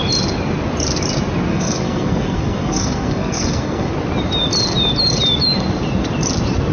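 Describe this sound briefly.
Small birds chirping over a steady background hiss.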